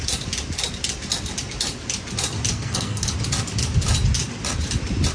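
Ratchet strap being cranked, its pawl giving a rapid series of light clicks, about four a second, as the strap is tightened to pull the pole upright. A low rumble of wind on the microphone lies under it.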